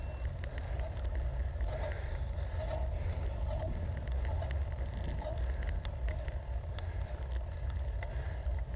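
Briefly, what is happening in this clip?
Wind buffeting the microphone of a camera riding along on a road bicycle at speed, a steady low rumble with road noise and scattered small clicks.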